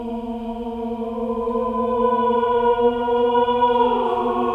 ausschnitt aus vokalem ausstellungseröffnungskonzert mit applaus
soundmap nrw:
social ambiences/ listen to the people - in & outdoor nearfield recordings